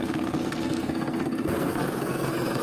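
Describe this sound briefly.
Tractor-style engine idling steadily, a continuous even hum with no revving.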